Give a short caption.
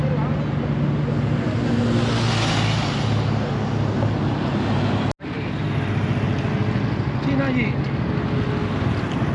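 Road traffic on a multi-lane highway: cars and a motorcycle passing close by, a steady hum of engines and tyres that swells as each vehicle goes past.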